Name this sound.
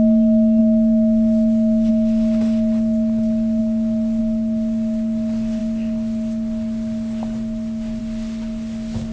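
singing bowl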